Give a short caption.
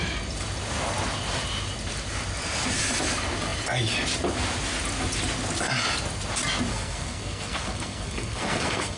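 Dishwashing at a kitchen sink.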